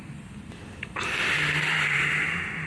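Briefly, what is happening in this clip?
Handling noise from the filming phone being moved.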